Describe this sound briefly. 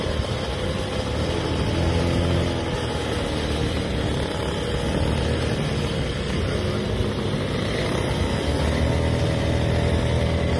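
Motorized stand-up scooters running at a steady cruising speed: a steady motor drone whose pitch wavers slightly, over a constant rush of road and wind noise.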